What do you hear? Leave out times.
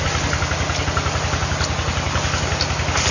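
An engine idling steadily, a low, evenly pulsing rumble, with a few light clicks of chopsticks against a metal tray.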